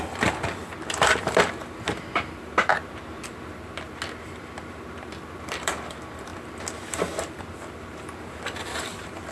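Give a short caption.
Cardboard and plastic blister packaging being handled: scattered clicks, taps and crinkles.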